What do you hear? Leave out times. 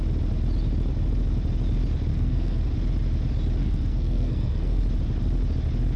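Motorcycle engine running at low speed in slow traffic, a steady low note.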